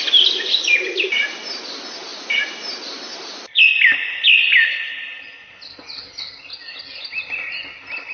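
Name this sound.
pressure sprayer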